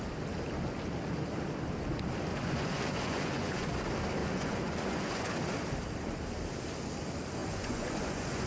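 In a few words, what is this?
waves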